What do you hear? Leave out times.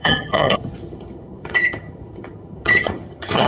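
Samsung microwave being loaded and started.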